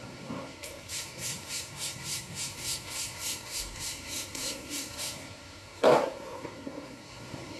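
A red spray can sprayed onto hair in quick short spritzes, about three or four a second, for around four seconds. Then one sharp loud knock about six seconds in.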